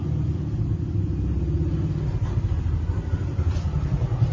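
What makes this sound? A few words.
engine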